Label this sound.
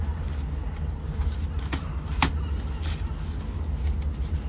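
crow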